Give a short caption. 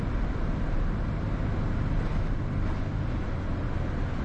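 City bus engine and road noise heard from inside the bus while it drives: a steady low drone with road rumble.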